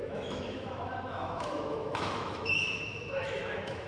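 Badminton rally in a large sports hall: several sharp racket strikes on the shuttlecock and footfalls at uneven intervals. A brief high shoe squeak on the court floor comes about two-thirds of the way in, and voices can be heard in the background.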